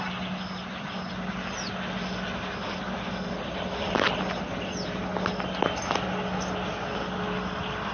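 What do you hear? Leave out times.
Outdoor pond-side ambience: a steady high-pitched insect drone with a faint low hum beneath, broken by scattered short clicks and knocks.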